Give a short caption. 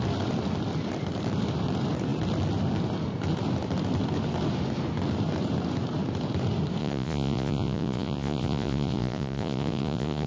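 Finale of a night mascletà: a loud, continuous barrage of firecracker explosions so dense that the bangs merge into one unbroken noise, with aerial shells bursting overhead.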